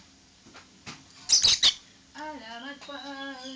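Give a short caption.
Yellow lutino lovebird giving a few faint high chirps.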